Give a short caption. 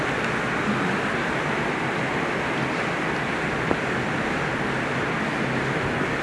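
A steady hiss of background noise.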